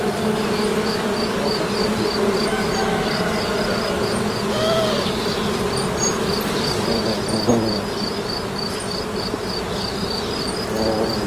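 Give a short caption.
Bees buzzing.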